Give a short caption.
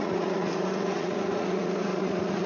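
A steady low machine hum runs throughout. Under it is a faint hiss of a wooden sledge's runners sliding over snow, with a few small clicks.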